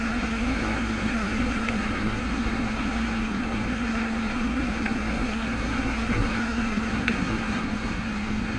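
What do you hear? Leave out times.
ATV engine running steadily at cruising speed on a gravel road.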